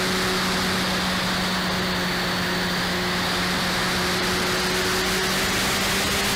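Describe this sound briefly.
Electric 1160kv motor and propeller of an RC P-51D Mustang model, heard close up from an onboard camera, droning at a nearly steady pitch that wavers slightly with throttle, over a constant loud rush of air noise.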